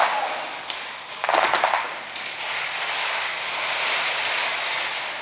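Airsoft electric guns firing full-auto: a short burst of rapid clicking shots at the start, a second burst about a second in, then a steady din of further, more distant firing.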